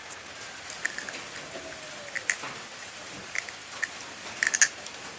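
Close-miked chewing of chicken gizzard: short wet mouth clicks and smacks, scattered and then bunched near the end, over a steady hiss.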